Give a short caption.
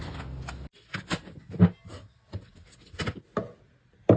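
Objects being handled and set down on a tabletop: a string of separate knocks and taps.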